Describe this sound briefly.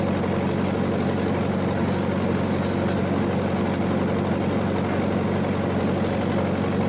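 Generator engine running steadily at a constant speed, a continuous even hum.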